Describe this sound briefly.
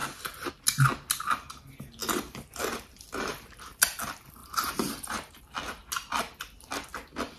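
Close-miked eating of bibim jjolmyeon (chewy cold noodles) with leafy greens: steady, irregular chewing, lip smacks and crunching.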